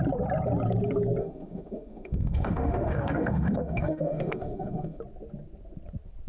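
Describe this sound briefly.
Scuba regulator breathing underwater.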